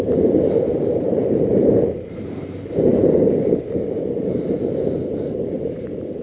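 Suzuki GS500E motorcycle running at low speed with wind noise, heard muffled from a microphone inside the rider's helmet. It drops away briefly about two and a half seconds in, picks up again, then fades as the bike slows to a stop.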